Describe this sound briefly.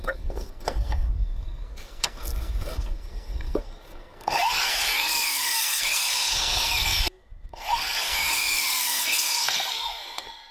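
Metabo KGS 18 LTX 216 cordless sliding mitre saw, its brushed 18-volt motor spinning a 216 mm 40-tooth blade, cross-cutting a length of timber into short blocks.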